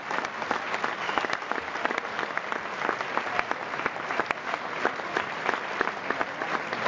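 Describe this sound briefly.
Crowd in a table tennis hall applauding a finished point: many hands clapping steadily.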